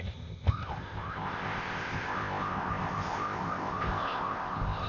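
Police car siren: two slower rising-and-falling sweeps, then a fast yelp of about four sweeps a second.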